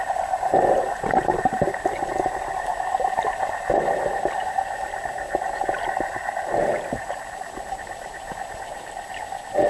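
Muffled underwater sound picked up by a camera under the water: a steady hum with scattered crackling clicks and a few louder gurgling swells, about a second in, at four seconds, near seven seconds and again at the end.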